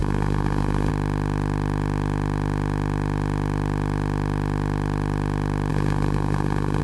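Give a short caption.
A loud, steady hum made of many tones, strongest low down, that does not change at all throughout. It has none of the rise, fall and breaks of voices chanting.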